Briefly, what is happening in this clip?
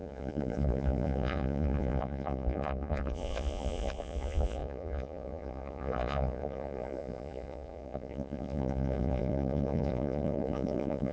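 Scuba breathing through a regulator, heard underwater.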